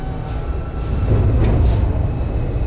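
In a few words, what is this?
subway train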